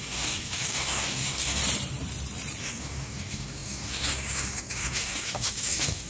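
Plastic bag of dry cat food rustling in irregular crinkly bursts, over a steady low rumble.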